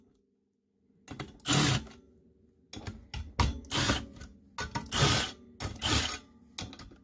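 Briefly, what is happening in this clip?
Milwaukee FUEL cordless impact driver hammering in many short bursts, backing the cover bolts out of a snowmobile primary clutch.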